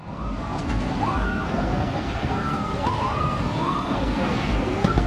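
Water park ambience: a steady rush of water with a crowd of voices over it, many overlapping rising-and-falling calls and shouts.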